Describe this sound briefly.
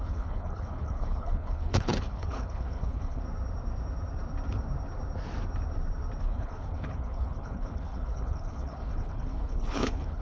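Steady low road and engine rumble inside a minivan's cabin while driving.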